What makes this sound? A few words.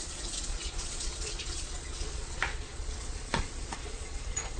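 water tap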